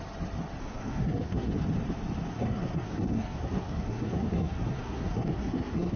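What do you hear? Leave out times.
Wind buffeting the microphone.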